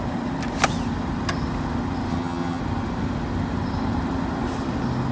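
Car engine idling steadily. Two sharp clicks come about a second in, as a card is pushed into and drawn from the pay station's card reader.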